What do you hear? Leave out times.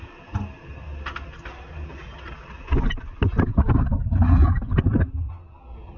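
Metal knocks and clatter of brake parts being handled, a brake disc and caliper being fitted to a car's front wheel hub.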